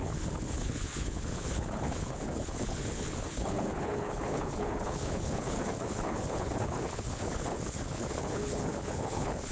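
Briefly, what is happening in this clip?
Loud, steady rush of a tall waterfall pouring onto rocks into its plunge pool, with wind and spray buffeting the microphone.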